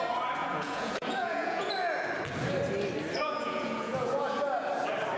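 Live indoor basketball game sound echoing in a gym hall: a ball bouncing on the court, sneakers squeaking, and players' voices calling out.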